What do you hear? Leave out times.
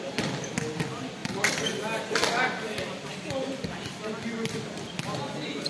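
Volleyball being bounced and struck on a sports-hall court, with players' indistinct voices and calls echoing in the hall. A few short high squeaks are heard along the way.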